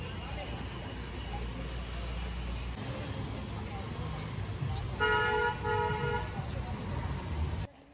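Road traffic running close by with a steady low rumble, and a vehicle horn honking twice in quick succession a little after four and a half seconds in.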